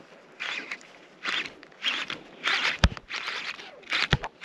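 Saint Evox baitcasting reel being cranked in short bursts, a rasping whir roughly every half second as the soft plastic lure is worked, with a couple of sharp knocks from the rod and tackle.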